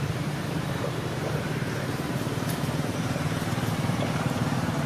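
An engine running steadily, a low hum with a fast flutter.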